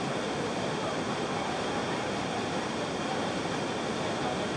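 Niagara's Horseshoe Falls: the steady, loud rush of a huge volume of water falling, with no breaks or changes.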